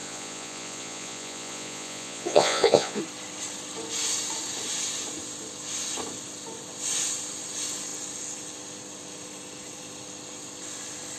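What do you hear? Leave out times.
Potatoes frying in a kadai of hot oil and spice paste, a steady sizzle and hiss.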